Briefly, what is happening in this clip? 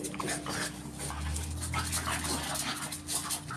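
French bulldogs panting with short, noisy breaths and a few faint whimpers while they play-wrestle.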